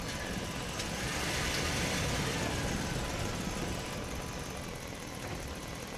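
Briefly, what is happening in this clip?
A truck driving through a parking structure, its engine running with a steady low rumble.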